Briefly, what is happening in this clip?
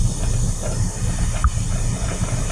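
Steady hiss of steam with a low rumble underneath, as the blow valve on a steam turbine's main steam header is opened for a line-warming steam blow.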